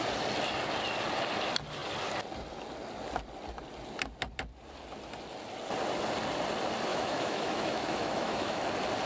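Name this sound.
river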